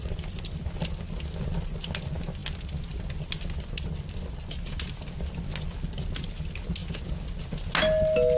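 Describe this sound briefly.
Wood fire crackling in a stove, scattered sharp pops over a low steady rumble.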